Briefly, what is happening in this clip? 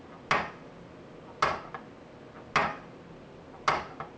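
Union Switch & Signal FN-16 DC railroad crossing flasher relay running.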